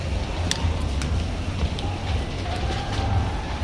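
Footsteps on stone paving, with a few sharp clicks about a second in, over a low, steady rumble on the handheld microphone.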